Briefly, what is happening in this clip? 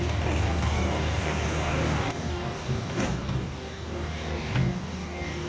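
Diesel engine of a compact loader running steadily while working.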